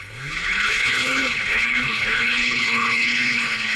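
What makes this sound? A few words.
snowmobile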